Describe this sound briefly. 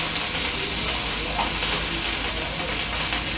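Chicken thighs frying skin side down in a pan: a steady sizzle of hot chicken fat with scattered crackles and pops.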